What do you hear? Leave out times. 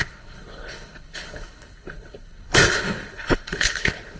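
Nerf blasters firing.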